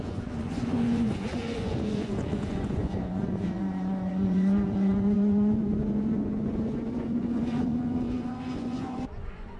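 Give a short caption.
Race car engines running at high revs around a circuit. The note holds steady between several sudden drops and downward bends in pitch.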